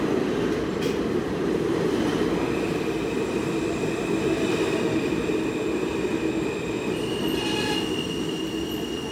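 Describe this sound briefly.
R160A subway train arriving and braking into a station: a heavy wheel-and-motor rumble swells as the cars come in.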